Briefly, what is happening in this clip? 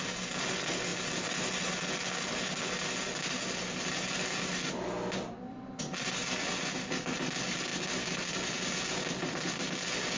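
Electric arc welding a gusset onto frame tubing.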